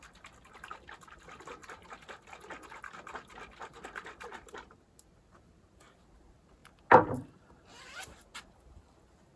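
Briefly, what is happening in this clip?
Hand work on old wooden boards.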